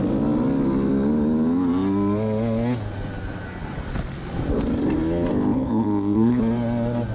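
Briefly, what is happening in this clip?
Off-road dirt bike engine heard from on board while riding hard across a field, its pitch climbing over and over and dropping back with each gear change and throttle lift.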